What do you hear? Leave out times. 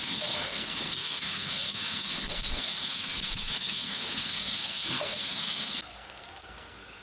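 Open wood fire hissing and crackling, with many sharp pops.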